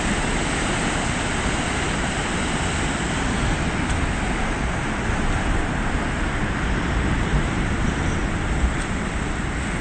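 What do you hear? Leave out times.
Heavy Pacific surf breaking on the beach and against a rocky headland: a steady, unbroken rush of crashing waves.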